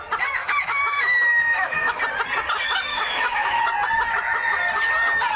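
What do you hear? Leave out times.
A flock of Crele Old English Game bantam chickens clucking and cackling continuously, many birds overlapping, with roosters crowing at times.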